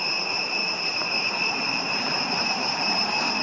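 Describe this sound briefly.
Insects droning steadily at one high pitch, with a higher overtone, over a faint hiss and a few soft ticks.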